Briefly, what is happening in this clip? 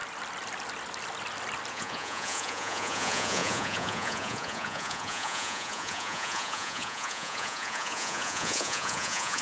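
Floodwater running in a shallow stream over a paved footpath, a steady rushing trickle.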